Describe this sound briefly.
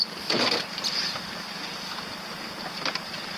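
Water splashing and slapping against a small boat's hull.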